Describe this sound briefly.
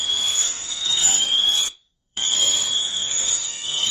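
Wheelock MT multitone fire alarm horn sounding its slow whoop tone.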